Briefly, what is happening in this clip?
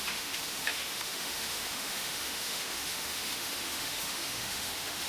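Heavy rain falling steadily, a constant hiss of rain on the ground and surfaces around a covered porch.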